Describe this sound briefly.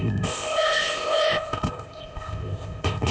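Mountain bike tyres rolling and rushing over concrete skatepark transitions.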